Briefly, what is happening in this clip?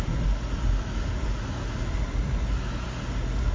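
Mercedes-Benz car driving at steady speed, heard from inside the cabin: a continuous low rumble of tyre, road and engine noise.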